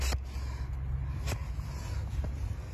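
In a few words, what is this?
hoof trimming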